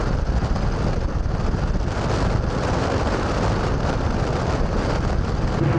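Suzuki Gixxer motorcycle riding along, its engine running under a low rumble of wind on the microphone. About five and a half seconds in, the engine note gets louder and holds a steady hum.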